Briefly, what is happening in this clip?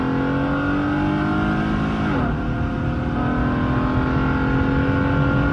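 Acura J32 3.2-litre V6 heard from inside the cabin under full-throttle acceleration through an automatic transmission.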